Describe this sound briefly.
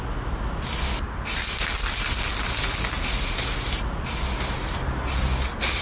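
Aerosol spray-paint can hissing in a series of short bursts over a low steady hum.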